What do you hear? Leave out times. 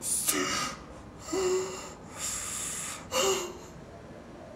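A woman crying into her hands.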